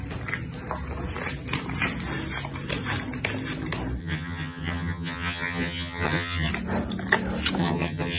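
Labrador retriever licking oil off its paw, a faint run of irregular wet licks and tongue clicks over a low steady hum.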